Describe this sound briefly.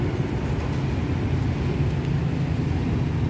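Busy market street noise with motor engines running steadily.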